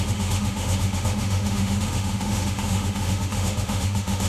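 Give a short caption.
Pontiac G8 GT's V8 engine idling steadily, seen from beneath the car on a lift. It is kept running so the 6L80 transmission, warmed to about 100 degrees, can have its fluid level checked at the check plug.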